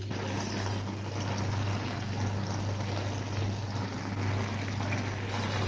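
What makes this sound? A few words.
cooking pan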